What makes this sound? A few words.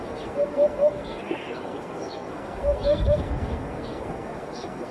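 hoopoe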